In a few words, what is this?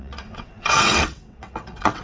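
impact driver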